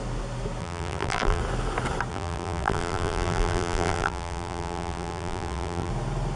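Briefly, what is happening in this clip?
Scattered sharp clicks and taps from an unpowered ceiling fan being pushed round by hand, with conures perched on its blades.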